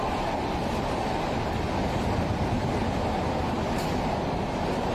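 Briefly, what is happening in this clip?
Indian Railways superfast express train running through a station platform at speed without stopping: a loud, steady rush of coach wheel and air noise.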